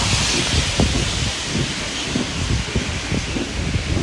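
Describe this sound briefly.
Steam locomotive 5917 letting off steam.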